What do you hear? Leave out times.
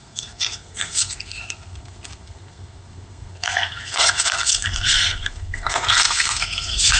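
Stack of die-cut paper stickers handled close to the microphone: a few light paper taps.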